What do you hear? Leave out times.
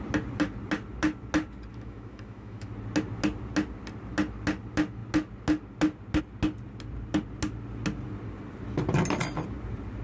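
Hammer tapping a screwdriver, used as a drift, to knock the needle bar bushing out of a Juki sewing machine.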